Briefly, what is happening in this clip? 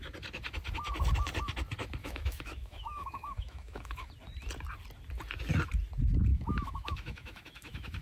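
A dog panting fast and steadily with its mouth open.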